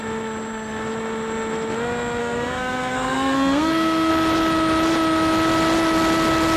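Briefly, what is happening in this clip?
Onboard sound of an AXN RC plane's electric motor and propeller.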